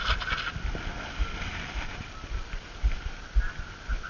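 Mountain bike rolling down a rough dirt trail, with low irregular thumps and knocks as it rides over bumps and roots, under a faint steady high hum.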